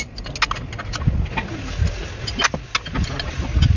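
Scattered metal clicks and clinks from hands working on a car's front CV axle and wheel hub, with a sharper knock about two and a half seconds in and another near the end, over a low rumble.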